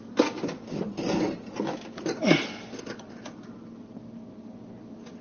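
Metal hand tools clinking, knocking and scraping against a snow blower's engine pulley and bolts, a busy run of about three seconds that then goes quiet.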